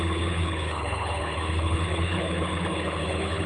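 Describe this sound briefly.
Hexacopter's six electric motors and propellers whining, heard up close from the airframe: several steady tones that waver slightly together in pitch as the motors adjust during the climb.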